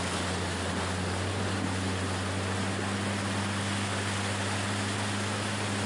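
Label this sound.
floodwater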